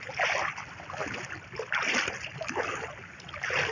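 Legs wading through shallow seawater, a splashing slosh with each stride about once a second.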